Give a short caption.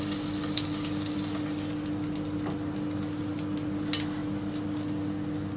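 Chicken tikka skewers sizzling faintly in a frying pan over a steady hum, with a couple of light clicks as skewers are set down on a plate.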